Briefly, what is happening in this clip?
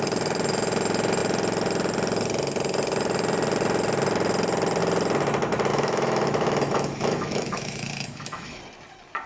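Dongcheng electric demolition hammer chiselling a hard concrete floor slab, running in long steady spells.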